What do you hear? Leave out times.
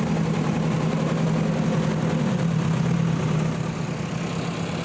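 Diesel engines of a JCB 3DX backhoe loader and a soil-loaded tractor running steadily.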